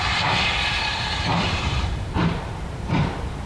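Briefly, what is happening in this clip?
GWR Manor class two-cylinder 4-6-0 steam locomotive working a goods train.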